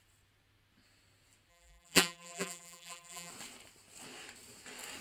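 Utility knife cutting the packing tape along the top seam of a cardboard box. A sharp snap about two seconds in, then the blade scraping and rasping along the tape and cardboard, with a few smaller clicks.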